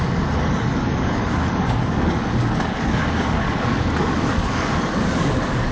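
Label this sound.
tornado wind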